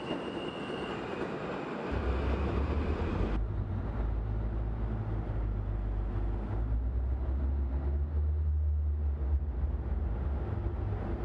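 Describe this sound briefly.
New York City subway R160 train pulling out of the station.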